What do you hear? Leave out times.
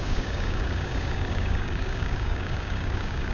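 Steady low rumble of wind buffeting the microphone on open water.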